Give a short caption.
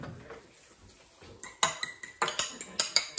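Beaten egg being whisked with a utensil in a ceramic bowl.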